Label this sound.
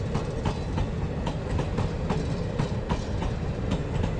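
train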